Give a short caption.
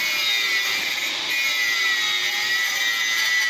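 Handheld electric angle grinder with its disc against a light steel frame: a steady high whine over a grinding rasp, its pitch sagging now and then as the disc bites into the metal.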